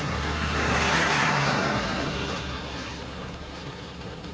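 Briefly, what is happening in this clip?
Light cargo truck engines running on a gravel road, one truck driving past.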